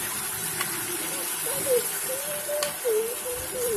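Spinach and chicken curry bubbling and sizzling in an aluminium pot, with two light clicks, under a person's voice in the background that wavers in pitch.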